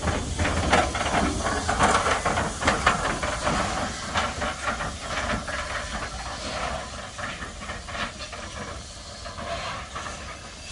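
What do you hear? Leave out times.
1927 SACM 040 T tank steam locomotive running slowly past.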